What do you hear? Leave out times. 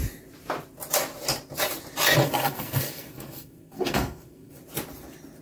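Cardboard box being opened by hand: flaps pulled up and folded back, with irregular scraping and rustling of cardboard and of the plastic packaging inside, and a few sharper knocks.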